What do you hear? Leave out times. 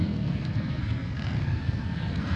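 Cruiser motorcycles riding slowly past, their engines running low and steady, with the chatter of a crowd of onlookers.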